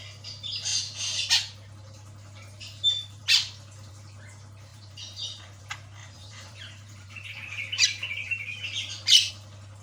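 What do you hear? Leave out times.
Javan myna calling: irregular harsh squawks and chattering calls.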